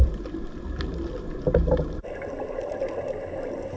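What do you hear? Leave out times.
Underwater ambience picked up by a diving camera.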